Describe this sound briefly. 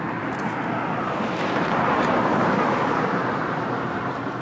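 Road traffic: a vehicle passes close by.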